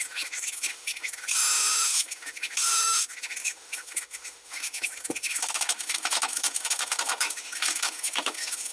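Cordless drill-driver whirring in two short bursts, then a long run of rapid clicks as it drives screws into small plywood blocks.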